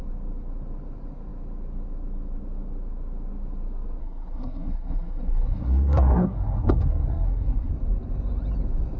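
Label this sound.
car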